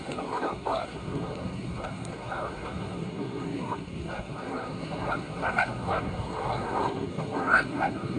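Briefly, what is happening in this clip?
A flock of geese honking: many short calls overlapping in quick, continuous succession.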